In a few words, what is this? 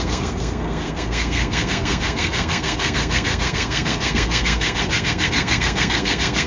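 wax strip rubbing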